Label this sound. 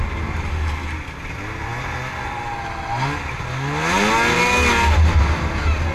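snowmobile engine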